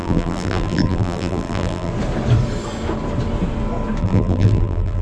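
Boat engine running at low speed, heard from inside the wheelhouse of an aluminum fishing boat: a steady rumble with scattered knocks and rattles from the hull and fittings.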